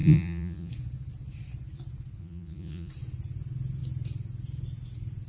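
Crickets and other insects drone steadily at a high pitch over a low steady hum. One short low sound stands out less than half a second in.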